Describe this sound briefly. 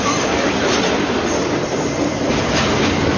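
Intermodal freight train cars, loaded with highway trailers and double-stack containers, rolling past at close range: continuous steel-wheel-on-rail rumble and clatter, with a steady hum and intermittent high-pitched wheel squeal.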